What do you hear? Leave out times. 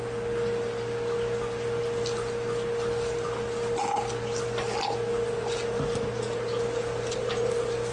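A few light clinks of ice and a metal straw against a drinking glass as the drink is stirred.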